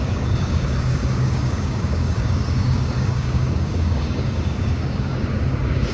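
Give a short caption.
Long freight train of empty double-stack well cars rolling past.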